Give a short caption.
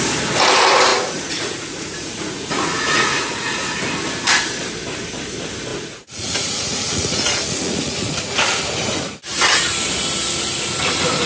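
Factory workshop noise from auto rickshaw production: a steady hiss with many sharp clicks and knocks of tools and metal, changing abruptly several times as the scene cuts.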